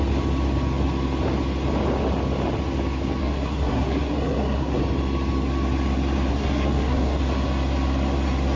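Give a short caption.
Kubota B2441 compact tractor's three-cylinder diesel engine running on the road, heard close from the driver's seat, with a thin steady whine above the engine note.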